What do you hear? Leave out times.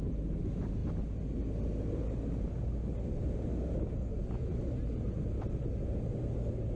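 Motorcycle engine running at road speed, its pitch drifting up and down with the throttle, under a steady heavy wind rumble on the microphone.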